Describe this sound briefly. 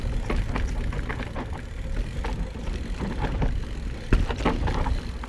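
Mountain bike ridden down a dirt trail: wind rushing over the microphone, tyres on the dirt, and frequent clatter from the bike as it rolls over bumps.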